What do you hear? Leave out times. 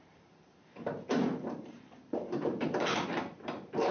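Short bursts of scraping and clunking metal as a 1965 Ford Mustang's compressed front coil spring and suspension arm are forced into place. There are about four bursts.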